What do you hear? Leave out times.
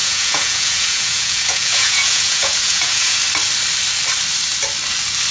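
Boiled green banana cubes and onions sizzling in oil in a stainless steel pan, stirred with a metal spoon that taps and scrapes against the pan now and then.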